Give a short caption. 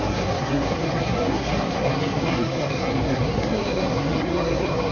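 EMD SW8 switcher's eight-cylinder 567 two-stroke diesel running as it moves covered hopper cars past.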